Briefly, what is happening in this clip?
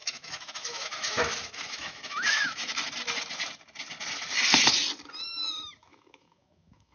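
Four-week-old kittens mewing over and over with high, thin, arching cries, sometimes several in quick succession.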